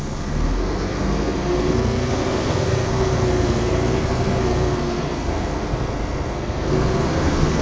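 Volvo Olympian double-decker bus's differential whining over the rumble of the engine and road, heard inside the upper deck: a thin tone that rises and falls with road speed, fading about five seconds in and climbing again near the end. This is the strange differential noise of this bus.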